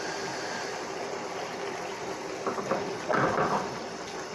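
Haddock curry sauce simmering and bubbling in a frying pan, a steady sizzling hiss. About two-thirds of the way through comes a quick clatter of three sharp knocks.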